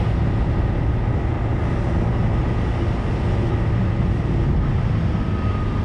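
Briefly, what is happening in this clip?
Motorcycle engine running while riding, over a steady rush of noise.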